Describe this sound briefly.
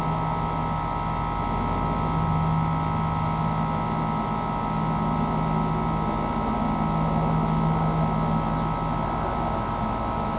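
Boeing AH-64 Apache helicopter flying at a distance.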